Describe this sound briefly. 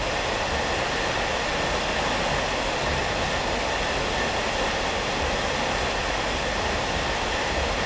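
Steady, loud running noise of a Taiwan Railway SPK32700-series ordinary passenger coach in motion: wheels and bogies on the rails with a constant roar, heard inside the coach while it runs through a tunnel.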